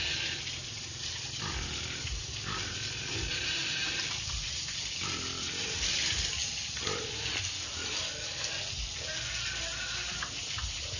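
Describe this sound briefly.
Piglets grunting with short pitched calls scattered throughout, over a steady hiss of water spraying from a hose.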